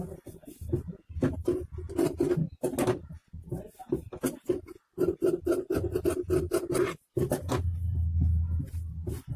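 Scissors snipping and cloth being handled at a sewing table: a run of irregular clicks and rustles.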